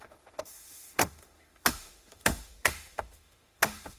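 Plastic shifter bezel trim on a Ford F-150 console being pressed into place, its clips snapping in with about five sharp snaps over roughly three seconds.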